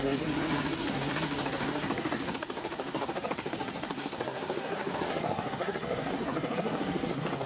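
Helicopter rotor chop and engine noise running steadily: a fast, even pulsing over a steady hum.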